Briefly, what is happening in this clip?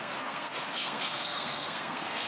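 Jungle babblers chattering: many short, high calls over a steady background noise.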